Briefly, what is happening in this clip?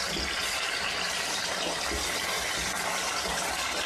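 Raw chicken pieces sizzling in hot oil in a pot, a steady frying hiss, as they are first browned with fried ginger-garlic paste.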